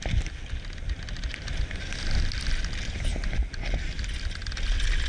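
Specialized Demo 7 downhill mountain bike ridden fast down a dirt trail: wind buffeting the camera microphone with a low rumble, the hiss of tyres on dirt and gravel, and frequent clicks and rattles from the bike.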